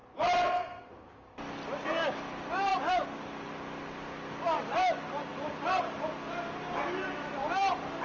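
Role-players in a training exercise shouting and crying out in short, repeated calls, with one loud cry about half a second in, over a steady engine hum.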